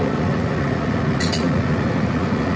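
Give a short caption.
Metal ladle stirring soup in a wok, scraping and clinking against the pan a few times.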